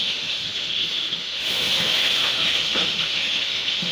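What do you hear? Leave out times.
Blocks of tofu frying in hot oil in a stainless steel wok.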